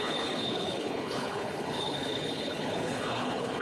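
Vehicle horns honking over a steady hubbub of voices: one honk fades out about half a second in, and another starts just before the end.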